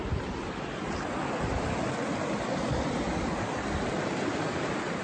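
Steady rush of flowing stream water, with a low rumble of wind buffeting the microphone.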